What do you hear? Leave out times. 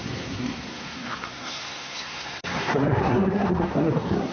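Thunder rumbling in long rolling peals during a rainstorm, with the hiss of rain underneath. A rumble fades out early on.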